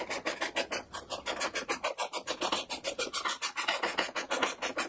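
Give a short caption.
Ratchet wrench working the fasteners that hold the Ultima RS kit car's body centre section: a few separate knocks and clicks.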